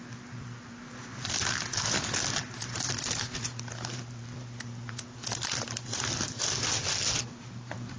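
Clear plastic parts bag crinkling in gloved hands, in two spells of rustling: one starting about one and a half seconds in, another just past the middle.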